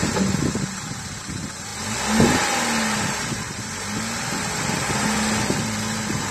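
Lada Niva's engine pulling at low speed as it crawls over rocks, its pitch rising and falling with the throttle. Irregular knocks and crunches come from tyres and underbody on stone, with one louder knock about two and a half seconds in.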